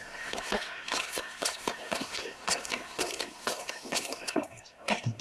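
Football trading cards being flipped through by hand: a quick, uneven run of light clicks and slaps as the cards slide off one another.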